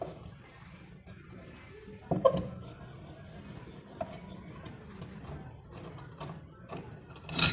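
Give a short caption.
Metal clicks, clinks and scrapes of hand work on a steel lever door handle and its backplate, including a screwdriver turning out a backplate screw, with several sharp louder clicks along the way.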